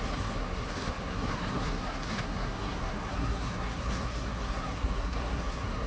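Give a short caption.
River water rushing steadily over rocks.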